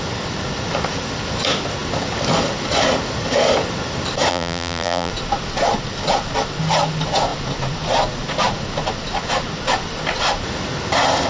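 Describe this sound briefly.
Hand saddle-stitching leather: thread drawn through the stitch holes in a series of short, irregular rubbing strokes.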